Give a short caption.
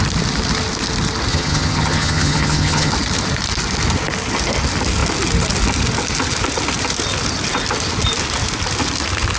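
A powered wheelchair rolls along a gravel path, its tyres crackling quietly over the grit under a low steady rumble.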